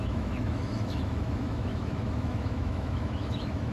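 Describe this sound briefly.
A steady low rumble.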